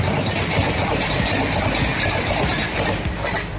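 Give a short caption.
Express passenger train's coaches running past at speed close by.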